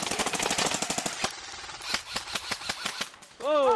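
Airsoft electric rifles firing on full auto: a fast rattle of clicking shots for about a second and a half, then scattered single shots. A person shouts once near the end, loud and falling in pitch.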